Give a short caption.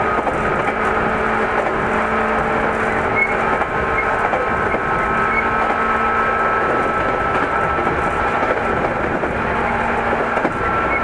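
JR 205 series 3100 train running, heard from inside the motor car: MT61 traction motor and gear whine rising slowly in pitch as speed builds, over a steady rumble of wheels on rail.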